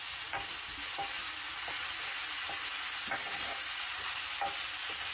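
Chicken liver frying in masala gravy on a tawa griddle, with a steady sizzling hiss and about six short knocks from a wooden spatula against the pan.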